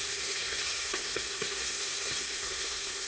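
Crushed garlic sizzling in a little hot oil at the bottom of a metal pressure cooker as a wooden spoon stirs it. The spoon knocks lightly against the pot a few times. It is a quick fry, kept short so the garlic does not burn.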